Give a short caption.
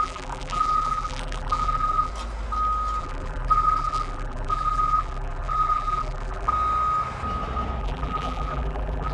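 Heavy-equipment backup alarm beeping steadily at one high pitch over the low rumble of a running diesel engine.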